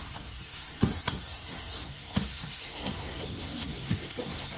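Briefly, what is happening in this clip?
Two metal spatulas clacking and scraping on a flat steel griddle as meat and vegetables are chopped and tossed, over steady sizzling.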